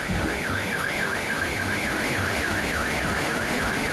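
Car alarm sounding, one tone warbling rapidly up and down about four to five times a second without a break, over the steady rush of floodwater.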